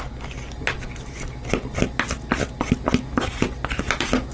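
A quick, irregular run of light, sharp clicks and taps of utensils against dishes, sparse at first and thickening in the second half.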